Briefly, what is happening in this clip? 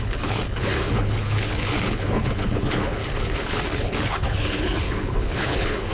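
Clumps of crunchy Nexo powder crushed in gloved hands and sifted through the fingers: continuous crumbly crunching and crackling.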